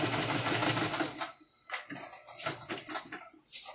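Electric domestic sewing machine stitching with a fast, even run of needle ticks that stops about one and a half seconds in, followed by a string of separate clicks as it goes on slowly.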